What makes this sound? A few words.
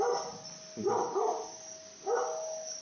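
dog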